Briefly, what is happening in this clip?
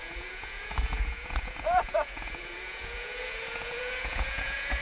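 Onboard sound of a go-kart racing on an indoor track.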